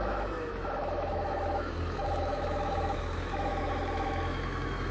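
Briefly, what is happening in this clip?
Belarus tractor's diesel engine running steadily under load as it drags a laser land-levelling scraper.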